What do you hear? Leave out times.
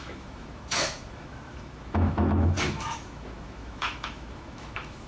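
A small spoon clicking and scraping against a plastic baby bowl.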